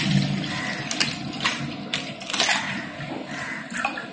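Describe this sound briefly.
Milk poured from a plastic pouch into a stainless steel bowl.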